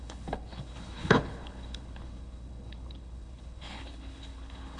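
Engine-bay hoses and hose clamps being handled and refitted: scattered small clicks and rustling, with one sharp click about a second in, over a steady low hum.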